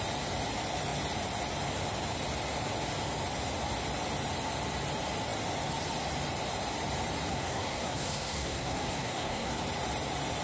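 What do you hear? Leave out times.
Vertical form-fill-seal packaging machine running steadily with a loud, even mechanical noise.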